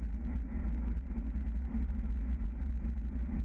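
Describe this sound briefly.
Steady loud wind rumble on the microphone of a camera riding on a racing bicycle at speed.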